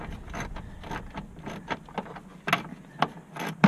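Hand tools and plastic dash trim clicking and knocking as an F-150's instrument cluster is worked on. About half a dozen sharp clicks come at irregular intervals.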